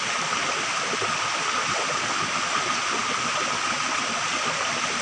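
Shallow rocky stream running steadily, an even rush of flowing water with no breaks.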